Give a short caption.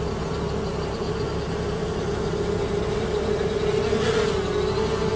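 Xiaomi Mi Drone 4K quadcopter's propellers buzzing steadily as it flies back and hovers low, growing a little louder.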